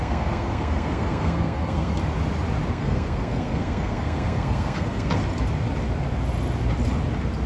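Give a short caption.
Steady low rumble of road traffic passing over a city bridge.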